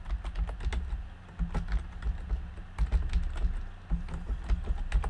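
Typing on a computer keyboard: a quick, irregular run of key clicks as a short name is typed in, over a low rumble.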